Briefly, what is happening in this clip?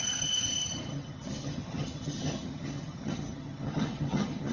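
Pesa tram's steel wheels squealing in a steady, high-pitched squeal as the tram takes the curving junction track, over a low rumble of its running gear.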